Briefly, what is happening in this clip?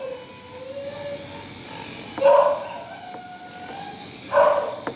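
Small dog being groomed, giving six short, sharp yelping barks that each drop in pitch.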